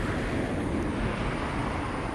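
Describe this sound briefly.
Boeing 777F's twin GE90 jet engines in reverse thrust as the freighter rolls out after touchdown.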